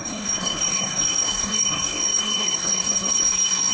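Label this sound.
altar bells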